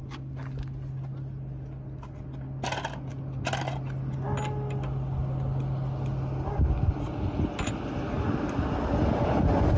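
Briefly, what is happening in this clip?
Scattered sharp metal clicks and knocks from a tyre change on a rally car, over a steady low hum.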